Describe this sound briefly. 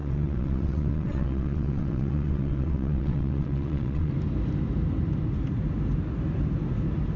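Steady low rumble of a Boeing 737-800's CFM56 jet engines and rushing airflow heard inside the passenger cabin during final approach and landing, with flaps extended.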